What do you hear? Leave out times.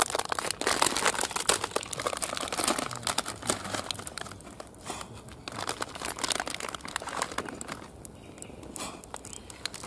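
Plastic instant-noodle packet crinkling as it is opened and handled.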